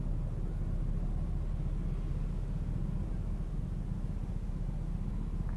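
Steady low rumble of wind buffeting the microphone and road noise from a moving scooter, with no distinct impact or horn.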